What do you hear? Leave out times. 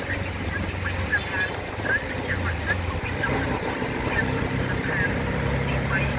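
Small engine of a three-wheeled auto rickshaw running under way, heard from the passenger seat with road and wind noise; its pitch shifts a few times as it slows and picks up speed.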